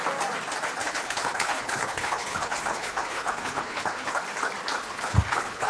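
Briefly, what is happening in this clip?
Audience applauding steadily to welcome a speaker to the podium.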